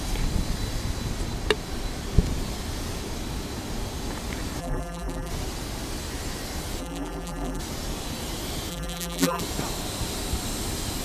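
Wind rumbling and buffeting on the action camera's microphone, a steady noise heaviest in the low end. A few sharp knocks come about one and a half to two and a half seconds in.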